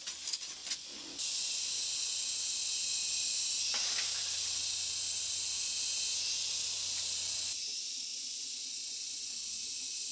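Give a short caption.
Machete clicking and knocking against a bamboo strip.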